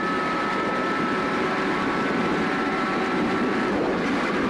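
Rally car at speed, heard from inside the cabin: a loud, steady high engine note over road and tyre noise. The note breaks off and changes about four seconds in.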